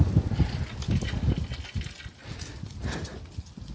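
Low, irregular rumbling noise on a handheld camera's microphone while walking, loudest in the first two seconds, with a few faint clicks.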